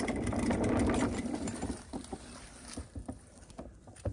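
Walk-behind lawn mower, engine off, being pushed across a concrete driveway, its wheels and deck rumbling and rattling loudly; about two seconds in it rolls onto the grass and the rumble drops to soft rustling with a few light knocks.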